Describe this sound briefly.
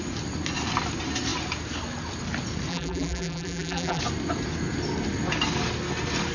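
Hens clucking softly and intermittently while a shovel digs and scrapes into a pile of half-finished compost, a few scattered scrapes over a steady low background hum.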